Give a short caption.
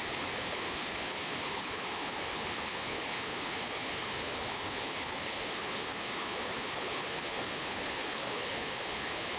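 Waterfall: a steady, even rush of falling water, hissy and unbroken throughout.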